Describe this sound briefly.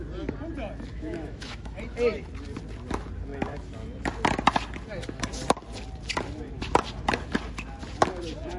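Paddleball rally: a run of sharp cracks as the rubber ball is struck by wooden paddles and rebounds off the concrete wall.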